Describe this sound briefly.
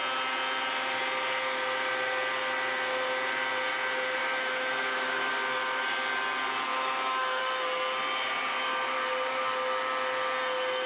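Wood router on a homemade CNC machine running steadily as it cuts a wooden guitar body, together with a shop vacuum clearing the chips from the cut.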